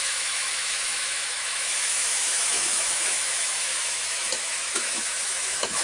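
Chicken pieces and ginger-garlic paste sizzling steadily in hot oil in a karahi. From about four and a half seconds in, stirring begins, with a few sharp knocks against the pan.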